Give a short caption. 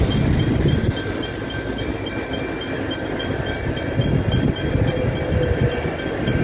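Slow freight train hauled by three Pacific National mainline diesel-electric locomotives (NR, LDP and TT classes): the diesel engines rumble.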